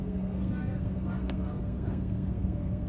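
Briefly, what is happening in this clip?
Steady electrical hum and low rumble inside an EDI Comeng electric train carriage.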